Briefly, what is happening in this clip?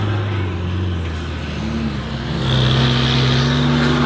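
Engine of a modified off-road 4x4 pickup driving over dirt.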